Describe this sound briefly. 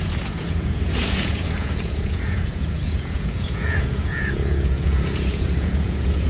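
Outdoor field ambience.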